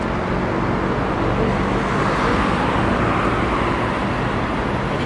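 Steady road traffic noise, swelling a little in the middle as a vehicle goes by.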